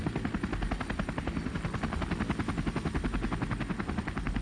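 Helicopter rotor chopping in a fast, even beat, heard from the aircraft in flight.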